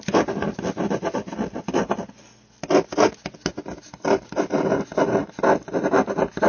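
Pen scratching on paper in quick, irregular strokes as a list item is written, with a short pause about two and a half seconds in.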